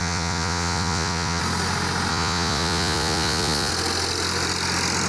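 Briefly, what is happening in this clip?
Sonalika DI-50 RX tractor's diesel engine running steadily while pulling a rotary tiller through soil, a continuous low drone.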